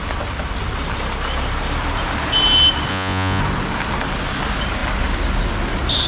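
Large caravan's diesel engine running as the vehicle creeps forward slowly in low gear, a steady low rumble. A brief high beep about two and a half seconds in.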